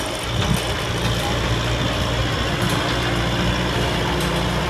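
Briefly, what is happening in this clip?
Kubota M6040 SU tractor's four-cylinder diesel engine running steadily under load as it drags a disc harrow through dry soil.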